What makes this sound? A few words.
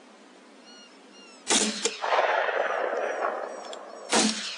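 rifle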